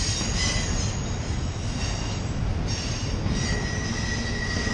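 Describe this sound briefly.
Empty autorack freight cars rolling slowly past, with a steady rumble of wheels on rail.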